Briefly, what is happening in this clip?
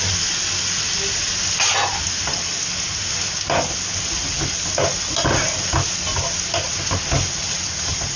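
Freshly added chopped onions sizzling steadily in hot oil and butter in a stone-coated frying pan, stirred with a plastic spatula.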